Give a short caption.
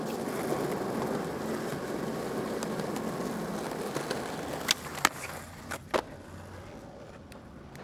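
Skateboard wheels rolling on asphalt, with sharp clacks of the board hitting the ground.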